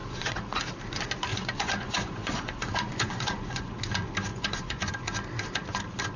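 Flat-blade screwdriver turning out the pistol grip screw of an AK-47, giving a run of sharp, irregular clicks, several a second.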